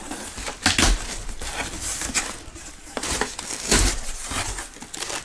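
Cardboard shipping box opened by hand: packing tape tearing and cardboard flaps rustling and scraping, with two sharp knocks, about one second and about three and a half seconds in.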